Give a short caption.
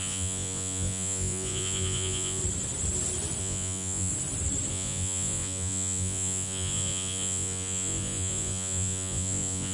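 Tropical swamp insect chorus: a continuous high-pitched trill.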